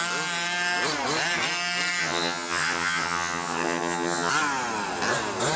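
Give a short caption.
Small two-stroke petrol engines of 1/5-scale RC buggies revving up and down over and over.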